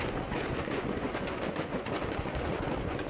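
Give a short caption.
A fireworks display.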